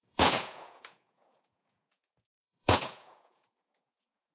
Handgun Clip Magazine Shot
magazine, bullet, handgun, pistol, rifle, shooting